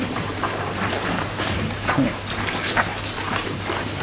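Handling noises: a scatter of light clicks and rustles, with a brief low sound about two seconds in, over a steady low hum.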